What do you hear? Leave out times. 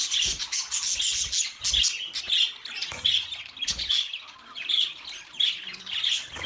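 A flock of budgerigars chattering without pause: many overlapping chirps, warbles and harsh squawks.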